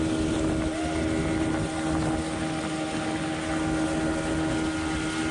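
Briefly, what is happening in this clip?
1982 Evinrude 15 hp two-cylinder two-stroke outboard motor running at about quarter throttle, a steady drone that holds the same pitch throughout as it pushes an inflatable dinghy across the water.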